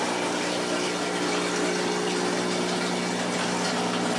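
Aquarium filtration running steadily: a pump's even hum over the rush and bubbling of circulating water.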